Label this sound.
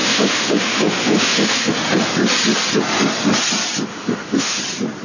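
steam locomotive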